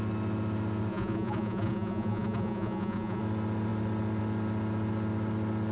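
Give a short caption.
Caprice 21 ultralight aircraft's engine and propeller droning steadily in cruise, heard from inside the cockpit with wind noise.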